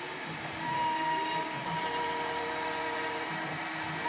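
CNC router spindle running at speed with its end mill cutting into a wood board: a steady high whine over the rasp of the bit through the wood.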